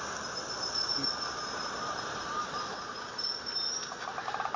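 Steady engine and road noise inside a moving bus, with a faint high-pitched whine through the middle.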